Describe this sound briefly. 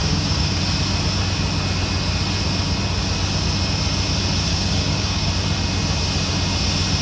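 Airbus A319 jet engines idling: a steady high whine over a low rumble, unchanging throughout.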